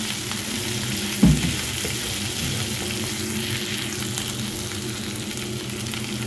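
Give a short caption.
Beef and sliced red onions sizzling steadily in oil in a non-stick frying pan, with a few scrapes and taps of a spatula as they are stirred. The onions are being cooked only until translucent, not browned.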